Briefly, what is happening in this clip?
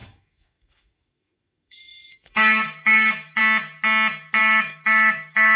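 Simplex pull station handle pulled down with two quick clicks.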